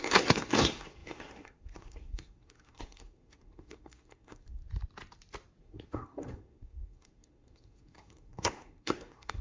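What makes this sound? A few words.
plastic packaging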